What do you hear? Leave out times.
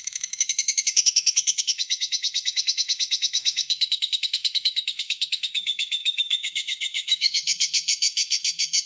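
Fischer's lovebird calling.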